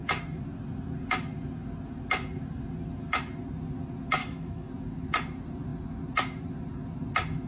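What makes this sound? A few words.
metronome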